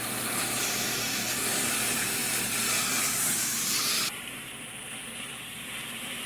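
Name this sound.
trim saw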